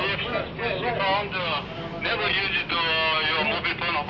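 Speech: people talking, with no other distinct sound, over a steady low background noise.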